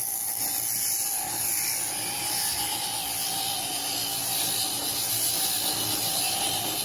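Sheep-shearing handpiece running steadily as its comb and cutter clip through a ram's fleece.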